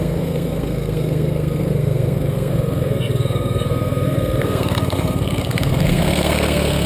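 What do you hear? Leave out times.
Small motor scooter engine running while riding, its pitch shifting up and down a few times with the throttle.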